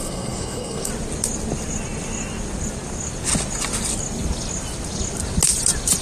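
Dry twigs and sticks clicking and cracking as they are handled and pushed under the pot on a stone hearth, with the loudest crack about five seconds in and a few more just after. Insects chirp steadily and high-pitched in the background.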